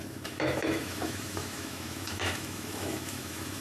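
A methi paratha is flipped on a non-stick tawa with a slotted spatula: three short knocks of the spatula against the pan, over a faint sizzle of the paratha frying in oil.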